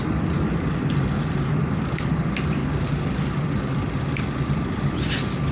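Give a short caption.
A few sharp, small plastic clicks as a USB modem stick and its Type-C connector adapter are handled and worked at in the fingers, over a faint steady hum.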